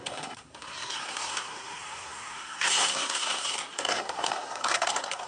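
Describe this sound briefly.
Small balls rolling and rattling down a clear plastic marble-run tube. The clatter comes in several long, loud runs with brief lulls between them.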